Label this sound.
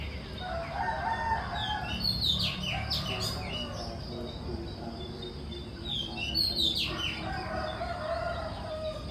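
rooster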